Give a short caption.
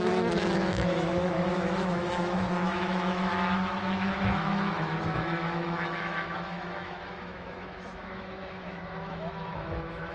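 Several racing touring cars' engines at full throttle passing on the straight, their notes climbing and dropping as they change gear.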